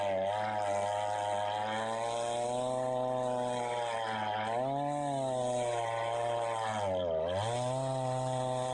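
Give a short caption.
Husqvarna 390XP two-stroke chainsaw with a 28-inch bar and ripping chain, running at full throttle as it rips lengthwise through a Douglas fir log.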